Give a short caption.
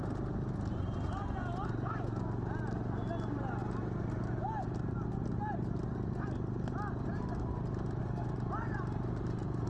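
Bullock-cart race run along a road: a steady hum of many motorcycle engines running close behind, with hooves clattering on asphalt and men's short shouts and calls throughout as the bulls are urged on.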